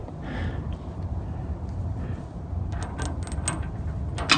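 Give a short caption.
Scattered light clicks and clinks of bolts and nuts being handled.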